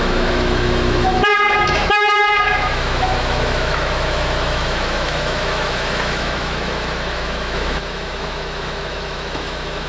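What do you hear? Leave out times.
Ford Escape with the 2.0 engine running as it drives slowly out of a garage bay.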